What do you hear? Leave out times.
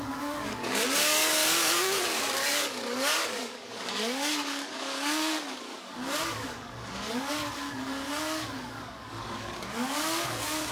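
Mazda RX-7 drift car's 5.7-litre Chevy LS V8.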